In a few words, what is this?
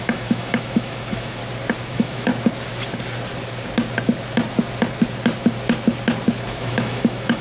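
clicks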